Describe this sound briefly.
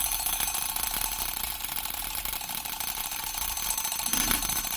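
Homemade door alarm going off: a spoon whirled by a small 9 V toy DC motor clatters against an upturned stainless-steel bowl in a rapid, continuous metallic ringing, like an alarm-clock bell. The alarm has been triggered by the door opening, which pulled a wooden stick out of a clothes-peg contact switch and let the motor run.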